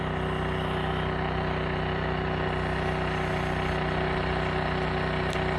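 An engine running steadily at idle, a constant low drone with an even hum. A single short click comes near the end.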